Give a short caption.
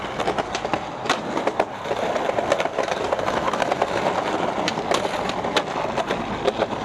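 Skateboard wheels rolling on concrete sidewalk.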